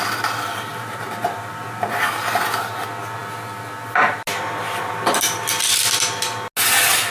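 A pen scratching over a PVC sheet as it traces around a curved piece, then a sharp click halfway through, followed by bursts of scraping and rasping on the plastic.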